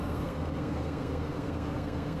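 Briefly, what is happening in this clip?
Steady engine and road noise inside a moving pickup truck's cab: a continuous low drone with tyre rumble.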